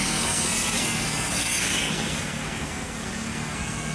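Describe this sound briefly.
Busy road traffic: diesel coaches and buses, cars and motorcycles passing close by, with a continuous rumble of engines and tyres.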